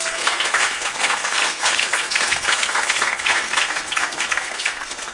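An audience of a few dozen people applauding, the clapping dying away near the end.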